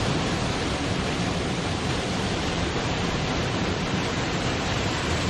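Small waterfall in two streams pouring off a rock ledge into a plunge pool: a steady rush of falling and churning water.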